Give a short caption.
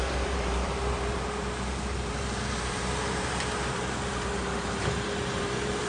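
Caterpillar hydraulic excavator running while it digs.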